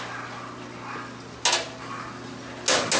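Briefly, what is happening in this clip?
Steel side tray of a U.S. General mechanic's cart knocking and clanking against the cart's frame as it is handled and fitted into place.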